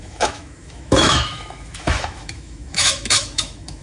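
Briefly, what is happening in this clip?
A kitchen knife cutting a yam on a plastic cutting board. Soft scraping and handling come first.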